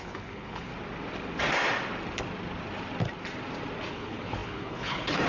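Handling noise from a phone being carried while walking: two loud scuffs against the microphone and one sharp knock over steady background noise.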